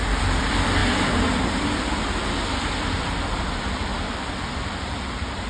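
Street traffic noise: a vehicle passing, loudest about a second in, then fading back into a steady traffic hiss.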